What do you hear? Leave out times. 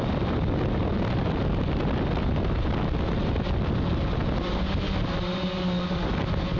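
A hexacopter's electric motors and propellers droning steadily, a dense buzz with a faint hum whose pitch shifts a little as the craft manoeuvres, mixed with wind noise on the microphone.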